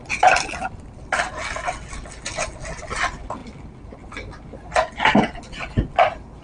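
Small product boxes and paper packaging handled on a desk: scattered rustles and light clicks and taps, with a few louder knocks about two-thirds of the way through.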